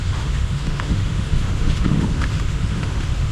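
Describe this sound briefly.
Steady low rumble of wind buffeting the microphone, with water trickling from small fountain jets in a long garden pool and a few faint clicks.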